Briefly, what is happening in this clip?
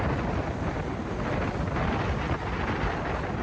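Wind blowing on the microphone over the rush of water along the hull of a Beneteau 473 sailboat under sail.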